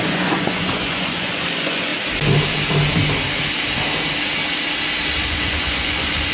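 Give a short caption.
Two-post vehicle lift lowering a van: a steady hiss as the hydraulic fluid is let back.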